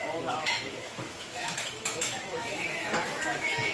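Diner background: indistinct chatter of other customers, with sharp clinks of dishes and cutlery several times.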